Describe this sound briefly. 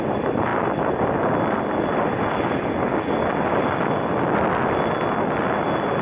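Twin General Electric F404 turbofan engines of F/A-18C Hornet fighter jets running at taxi power: a loud, steady jet noise with a high whine.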